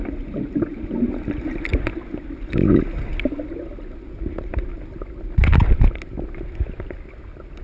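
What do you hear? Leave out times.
River water heard first at the surface.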